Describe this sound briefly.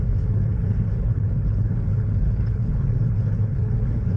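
Steady low rumble of wind buffeting the microphone of a camera on a moving road bike, mixed with the rolling noise of bicycle tyres on tarmac.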